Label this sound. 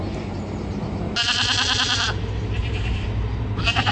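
goat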